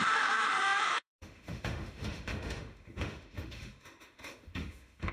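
A loud held yell that rises at first, then holds for about a second and is cut off abruptly. After a brief silence come about four seconds of irregular heavy thumps and knocks.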